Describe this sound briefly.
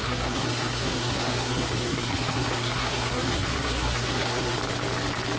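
Saucepan of baking-soda water at a steady rolling boil, bubbling and crackling softly around blanching pretzel dough.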